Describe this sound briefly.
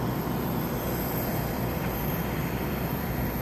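Steady rumble and rushing noise of airliner engines, in a few short clips cut together. The last stretch is louder, with more low rumble.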